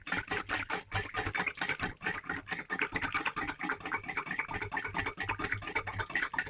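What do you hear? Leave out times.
Wire whisk beating yeast and warm water in a ceramic bowl.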